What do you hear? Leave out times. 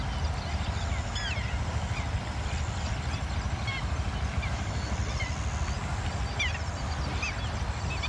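Outdoor ambience of many small birds chirping and calling in quick, scattered notes over a steady low rumble.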